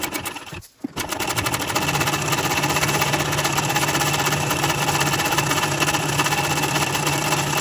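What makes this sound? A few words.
sewing machine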